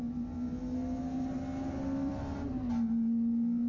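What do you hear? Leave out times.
Honda Integra Type R (DC5) four-cylinder engine running hard at high revs on track, heard from inside the cabin. Its note holds a steady high pitch.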